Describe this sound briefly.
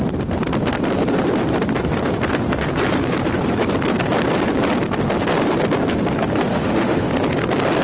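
2013 Porsche Boxster's flat-six engine running with wind and road noise, heard from inside the car at steady pace-lap speed. Wind buffets the microphone throughout.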